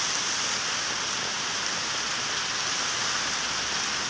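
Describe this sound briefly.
Heavy downpour: a steady hiss of rain pouring onto a wet road, with cars driving through the standing water.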